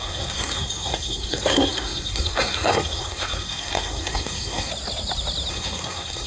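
Hands handling pour-over coffee gear on a wooden table: a paper filter and dripper being set up, with a few sharp knocks and clicks, the loudest two about two seconds in. A steady high trill runs underneath.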